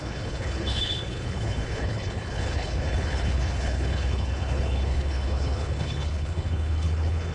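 City street traffic noise with the low rumble of a motor vehicle's engine close by, swelling about three seconds in and easing near the end.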